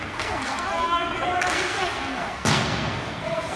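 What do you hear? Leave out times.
Ice hockey play.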